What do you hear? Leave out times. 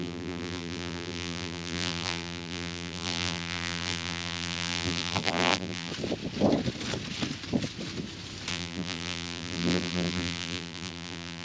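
Dry corn leaves and stalks rustling as someone pushes through a cornfield on foot.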